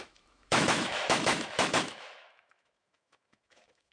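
Semi-automatic rifle fire: one shot at the very start, then a quick string of several shots in about a second and a half, each ringing out with an echo that fades away. About two seconds of near quiet follow, with only faint small clicks.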